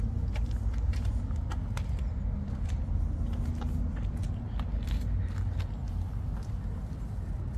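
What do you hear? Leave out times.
Scattered footsteps and small clicks and rattles over a steady low rumble.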